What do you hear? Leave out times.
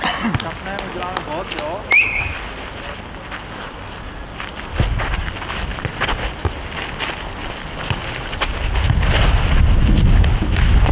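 Futnet ball thudding off players' feet and heads and bouncing on the hard court during a rally, a dozen or so sharp knocks at irregular intervals.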